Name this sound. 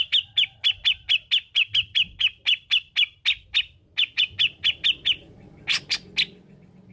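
bulbul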